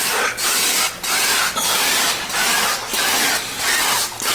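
A wide flat brush swishing back and forth across a canvas wet with oil paint, in light blending strokes. The soft brushing hiss comes a little under twice a second, evenly spaced.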